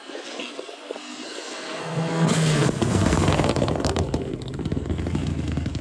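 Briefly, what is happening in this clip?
Rally car engines accelerating hard along a gravel stage, the pitch climbing and dropping back several times through gear changes.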